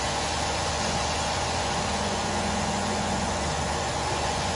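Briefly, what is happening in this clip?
CNC-converted G0704 milling machine cutting holes in an aluminium extrusion: the spindle runs steadily under flood coolant spray, with a low hum that comes and goes several times as the machine moves.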